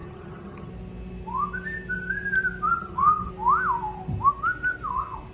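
A person whistling a short tune, a single clear pitch sliding up and down through several notes, starting about one and a half seconds in. Underneath is a steady low hum of machinery.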